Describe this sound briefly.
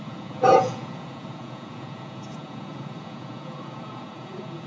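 Mostly quiet room tone.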